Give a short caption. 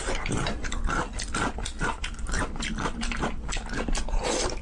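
Braised pork trotters being eaten close to the microphone: chewing and biting, with a steady run of sharp mouth clicks.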